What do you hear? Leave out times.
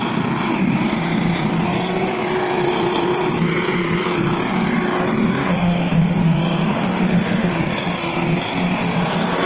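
Electric angle grinder fitted with a sanding disc, running steadily as it sands the face of a wooden door: a constant motor hum with the hiss of abrasive on wood.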